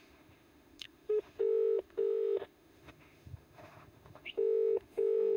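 Phone ringback tone heard through a mobile phone's speaker: two double rings, each a pair of short low beeps, about three seconds apart. It is a call to the L&T M-Power Pro mobile pump starter's number, ringing before the starter answers.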